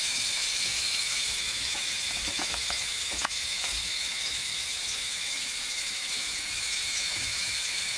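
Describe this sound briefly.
Sliced onions frying in hot oil in a pan, a steady sizzle as they brown, with a couple of sharp clicks.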